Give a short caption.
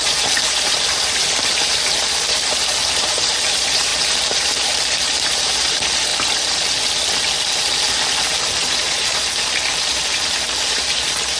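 Thin slices of salted beef frying in hot oil in a nonstick skillet: a steady sizzle with fine crackling.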